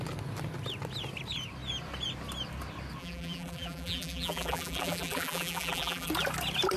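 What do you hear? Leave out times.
Ducklings peeping.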